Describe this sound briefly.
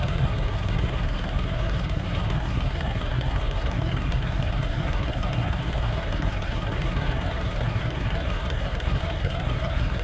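Farm tractor's diesel engine running steadily at a constant speed, with a laser land-leveller hitched behind.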